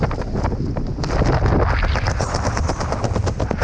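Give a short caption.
Wind buffeting the microphone of a camera on a skydiver under an open parachute, a loud, rapid fluttering rush.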